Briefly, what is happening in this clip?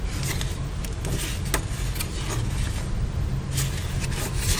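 Thick sketchbook pages being turned by hand: irregular paper rustles and flicks.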